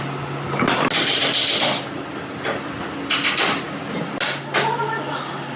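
Aluminium speed square and pencil being worked on a pine board: a few light knocks as the square is set down and shifted, and a short run of scratchy pencil strokes about a second in, over a steady low hum.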